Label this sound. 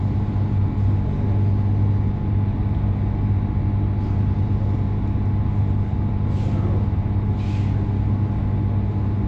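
hum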